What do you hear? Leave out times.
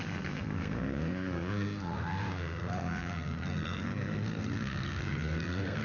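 Several MX2 motocross bikes racing past on a dirt track, their engines revving up and down in overlapping rising and falling sweeps as riders open and close the throttle through the turn and jump.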